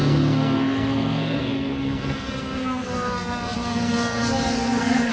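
Race car engine running hard on the circuit at high revs, its note dipping about halfway through and then climbing again as the revs rise.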